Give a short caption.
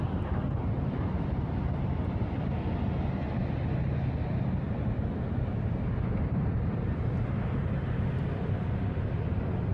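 Steady low drone of heavy machinery from docked container ships and the port's gantry cranes, with a constant low hum.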